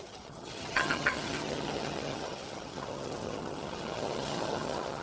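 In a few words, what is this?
ocean waves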